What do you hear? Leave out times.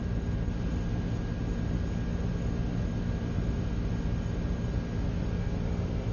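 A cricket trilling steadily on one high, unbroken note, over a faint low hum.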